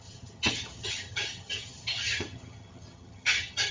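Metal ladle stirring mung bean porridge in an aluminium pot, scraping and knocking against the pot about six times at uneven intervals.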